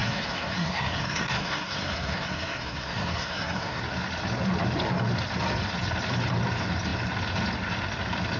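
Fried sausages lifted out of a frying pan of oil on a gas stove: a few light knocks of a metal spoon against the pan and bowl over a faint, steady low hum.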